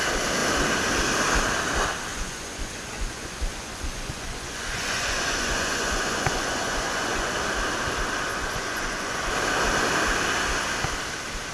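Ocean surf breaking and washing up a sandy beach, rising and falling in two long washes, with wind buffeting the microphone.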